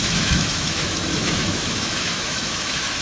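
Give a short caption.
Steady rain falling.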